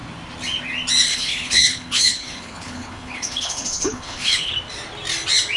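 Budgerigars chirping: a string of short, high chirps and calls, with a quick stuttering call about two-thirds of the way through.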